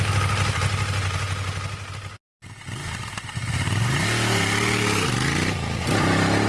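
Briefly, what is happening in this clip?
A Ducati sport bike's V-twin engine runs steadily through its twin underseat exhausts, with a few short throttle blips. After a brief cut, it is revved up and down repeatedly in rising and falling sweeps.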